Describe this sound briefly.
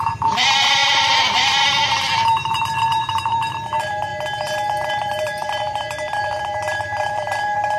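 Goats bleating.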